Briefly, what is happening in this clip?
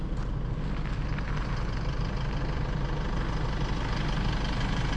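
Vehicle engine idling steadily close by, a low continuous rumble with no revving.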